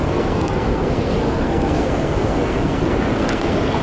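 Steady rushing of water pouring over a spillway and churning below it, with wind buffeting the microphone.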